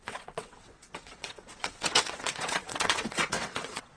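Brown wrapping paper crinkling and tearing as a gift box is unwrapped. It comes as a run of quick rustles that grows denser and louder in the second half.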